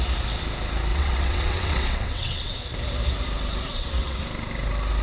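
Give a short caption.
Go-kart engine heard from on board while lapping, its pitch repeatedly rising along the straights and dropping back into the corners, over a heavy low rumble. Tyres squeal briefly in several of the turns.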